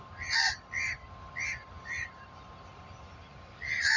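Bird calls in the background: five short calls, the loudest about half a second in and another near the end, with quieter ones between, over a faint steady high tone.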